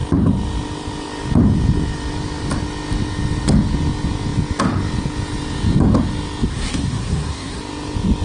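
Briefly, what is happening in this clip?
Sledgehammer blows on the edge of a tongue-and-groove plywood subfloor sheet, knocking it tight into the groove of the neighbouring sheet: a series of separate thumps in two runs.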